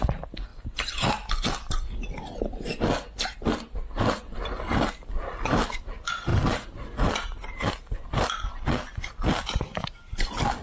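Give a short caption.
Crushed ice being bitten and chewed close to the microphone.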